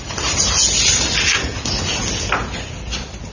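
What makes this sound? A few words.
paper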